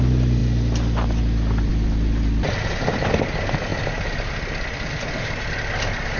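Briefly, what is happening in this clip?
Jeep Wrangler engine running at a slow crawl on a rocky dirt trail.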